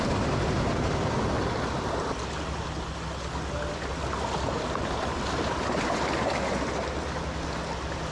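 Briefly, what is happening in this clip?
Small sea waves washing and splashing against the stone blocks of a jetty, with wind noise on the microphone.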